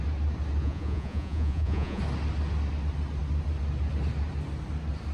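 Steady low rumble of background noise with a faint hiss above it, swelling softly about one and a half seconds in.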